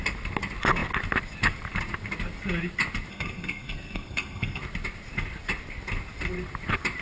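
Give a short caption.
Fists striking a hanging heavy punching bag again and again: a run of dull thuds.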